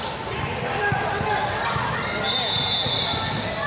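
Spectators' voices and calls at a basketball game, with players on the court and a high steady tone lasting about a second midway.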